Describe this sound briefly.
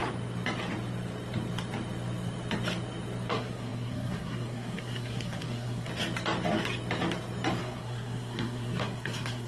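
Two metal spatulas chopping and scraping ice cream mix on the steel cold plate of a rolled-ice-cream machine.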